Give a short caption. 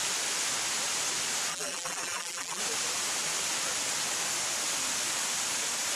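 Large waterfall rushing: a steady, even roar of falling water.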